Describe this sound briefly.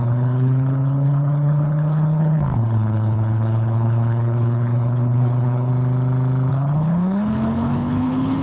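Audi RS3 8Y's 2.5-litre inline five-cylinder engine through a Provocateur aftermarket exhaust, heard close to the tailpipe, accelerating hard with several quick upshifts, each a sudden drop in pitch before it climbs again, with some steadier stretches between pulls.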